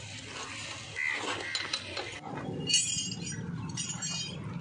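Light metallic clinks and taps of hand tools working at a motorcycle's rear wheel and drive chain, with a cluster of high ringing clinks in the second half.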